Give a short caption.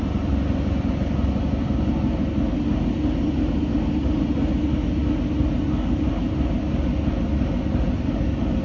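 Single jersey jacquard circular knitting machine running at a steady speed: a continuous low mechanical rumble with an even clatter that does not change pace.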